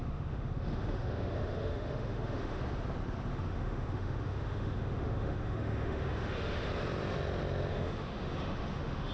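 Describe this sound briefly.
Riding a motorbike through street traffic: a steady engine running under heavy wind and road rumble.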